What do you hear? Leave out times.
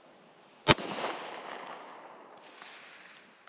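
Sig Sauer P365XL 9mm pistol firing.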